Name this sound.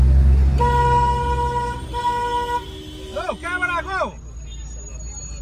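car horn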